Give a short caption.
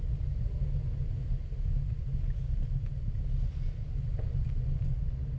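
Steady low rumble of wind buffeting the microphone while riding along a paved path.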